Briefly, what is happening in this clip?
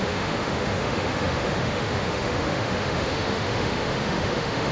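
Steady rush of water from Thi Lo Su, a tall multi-tiered limestone waterfall, an even noise that does not change.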